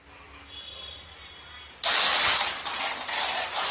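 Homemade model electric train running on its foil track, a rough rattling mechanical noise that starts abruptly about two seconds in, after a faint opening.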